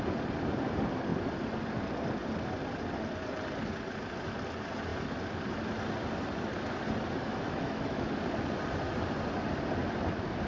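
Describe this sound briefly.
Steady road noise of a car driving.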